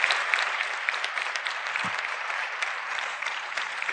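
Audience applauding, the clapping slowly dying away.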